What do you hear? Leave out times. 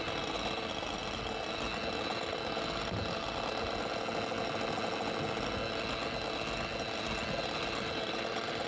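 Electric immersion blender with a whisk attachment running steadily, its motor whining as the whisk beats egg yolks and sugar in a glass bowl.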